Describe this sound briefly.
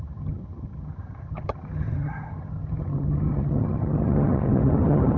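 Wind buffeting the microphone of a recumbent bike, swelling steadily louder as the bike picks up speed.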